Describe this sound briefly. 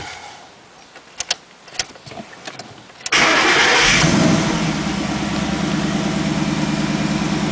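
A few light clicks.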